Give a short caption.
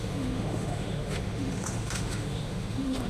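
Metal spoon scraping and knocking in an aluminium pressure cooker as chopped spinach goes onto oily fried tomato-onion masala.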